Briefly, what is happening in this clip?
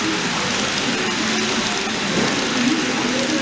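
N gauge model passenger coaches rolling past on the track: a steady, even rush of small metal wheels running on rail.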